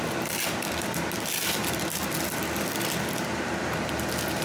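Clear plastic wrapper crinkling as an individually wrapped cheese slice is peeled open, in two short rustles over a faint steady room hum.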